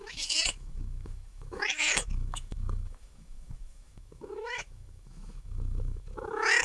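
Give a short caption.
Domestic cats meowing, call after call. In the first part the meows are loud and rough over a low rumble.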